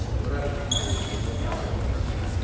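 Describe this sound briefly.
Voices echoing in a school gymnasium over a steady low hum.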